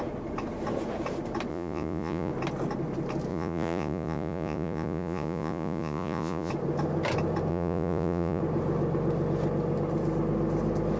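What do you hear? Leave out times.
2018 Ram pickup truck driving slowly, heard from inside the cab: a steady engine hum with road noise and a few scattered knocks and rattles.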